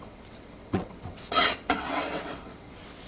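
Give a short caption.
Kitchen food preparation: irregular knocks and clatter of kitchenware and utensils.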